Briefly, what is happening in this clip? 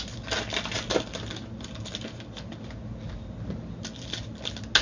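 Trading-card pack wrappers crinkling and tearing as hands open packs of football cards.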